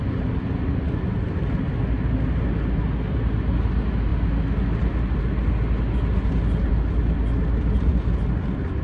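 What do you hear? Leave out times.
Steady low drone of a truck's engine and tyres heard from inside the cab while cruising on a dual carriageway.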